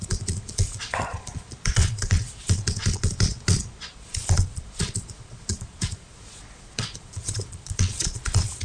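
Typing on a computer keyboard: irregular runs of key clicks, thinning out to a sparse lull past the middle before a few more keystrokes near the end.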